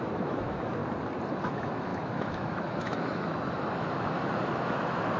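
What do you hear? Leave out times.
Rushing water of a mountain stream running beside a rocky trail.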